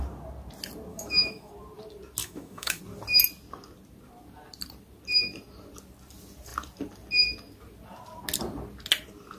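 Close-miked mouth and throat sounds of someone swallowing food: soft wet clicks and small gulps. A short high blip recurs about every two seconds.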